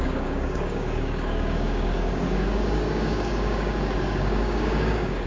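Toyota 15B-T four-cylinder turbo-diesel engine in an FJ40 Land Cruiser running at low revs with a steady low rumble, its pitch drifting gently up and down and easing off near the end.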